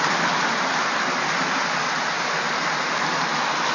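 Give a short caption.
Model trains running on the layout's track.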